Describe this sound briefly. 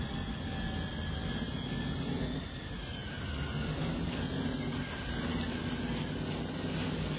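Landing craft's engine running steadily with a low drone.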